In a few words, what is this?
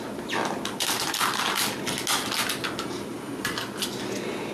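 kittens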